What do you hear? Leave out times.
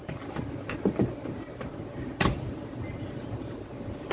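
Hands handling a Makita DDF446 cordless drill's plastic housing and tools during disassembly: scattered scrapes, rattles and clicks over a steady hum.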